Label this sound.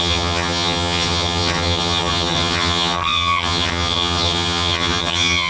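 kitten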